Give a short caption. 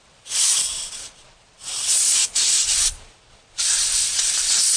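A compressed-air blow gun with a long bent nozzle blows concrete dust out of freshly drilled screw holes in a concrete slab.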